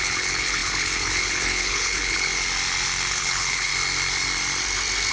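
Handheld power tool cutting through PVC, running at a steady speed: a continuous harsh cutting noise with a steady high whine.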